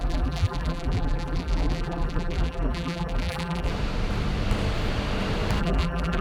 Ln., Jieshou Rd., Taoyuan Dist. - Under the fast road
Under the fast road, Cicadas, Basketball court, skateboard, Dog sounds, Traffic sound